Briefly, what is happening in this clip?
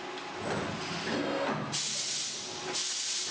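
All-electric CNC tube bender cycling, its servo drives whirring as the bend head and tooling move.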